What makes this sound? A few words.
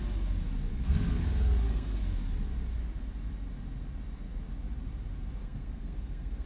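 car engine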